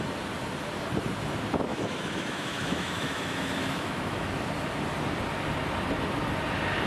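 Steady jet engine noise from a widebody airliner rolling past, growing slightly louder in the second half.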